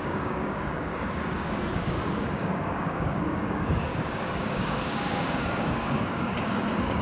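Two coupled DB class 446 double-deck electric multiple units approaching along the track, a steady rumble with a few short high hisses.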